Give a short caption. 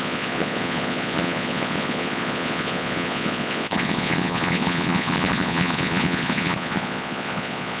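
Steady rushing noise of flowing water.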